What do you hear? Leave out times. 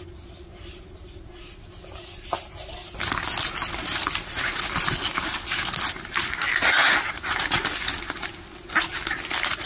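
Hands handling school supplies.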